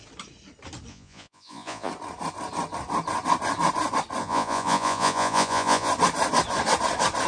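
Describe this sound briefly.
A saw cutting through wood in two long, steady spells with a short break in between.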